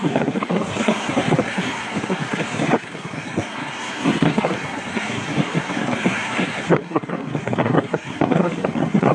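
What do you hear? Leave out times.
Gusty wind buffeting the microphone in irregular thumps, over a steady rushing noise from a hospital helicopter on its rooftop helipad.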